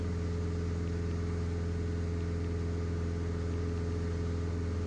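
Single-engine light aircraft's piston engine and propeller droning steadily at climb power, heard inside the cockpit: a strong low hum with a few steady higher tones above it.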